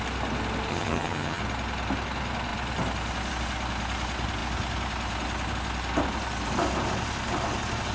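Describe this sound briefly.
Garbage truck's diesel engine running steadily, with three short, sharp hisses of air brake release.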